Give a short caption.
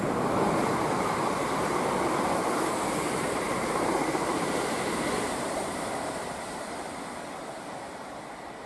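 London Northwestern Railway Class 350 Desiro electric multiple unit passing at speed, wheels rushing on the rails.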